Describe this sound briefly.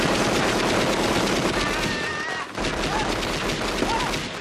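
Rapid machine-gun-like crackle: a string of firecrackers going off in a metal can together with submachine-gun fire.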